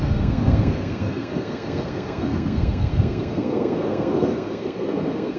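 Airliner jet engines running at the airport, a steady broad roar. Its deep rumble is strong at first and falls away after a couple of seconds, while the higher part of the roar carries on.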